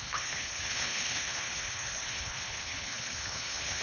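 Blended guajillo chile and tomato sauce poured into a hot pan of shredded chicken and oil, sizzling steadily as it hits the pan, with one small click about three-quarters of half a second in.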